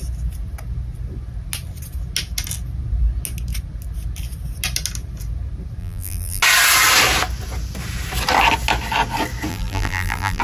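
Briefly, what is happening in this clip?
3D-printed plastic crate panels being fitted together by hand: sharp separate clicks as the pieces snap into place, scattered irregularly, with plastic scraping and rubbing between them.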